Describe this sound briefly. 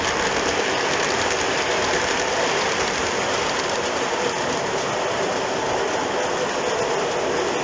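O scale model tank cars rolling along three-rail track: a steady rolling rattle of metal wheels on the rails, with faint clicking from the track.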